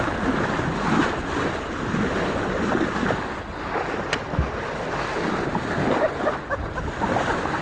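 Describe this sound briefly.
Sailboat's bow wave rushing and splashing along the hull, with wind buffeting the microphone.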